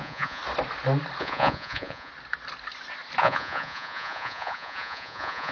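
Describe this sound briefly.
Water splashing and sloshing around a Contender sailing dinghy's hull as it is launched off a slipway, with irregular knocks on the hull and several louder splashes.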